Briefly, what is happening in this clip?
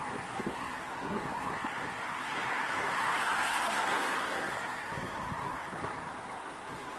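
Bombardier Dash 8 Q400 turboprop on its takeoff roll, a loud rush of propeller and engine noise at takeoff power.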